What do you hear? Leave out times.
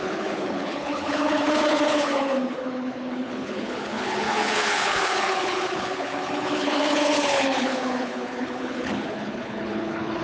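Endurance-racing sports cars passing one after another at full speed, about five in all, each engine note dropping in pitch as the car goes by.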